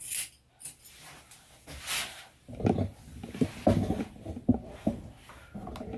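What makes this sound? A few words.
scissors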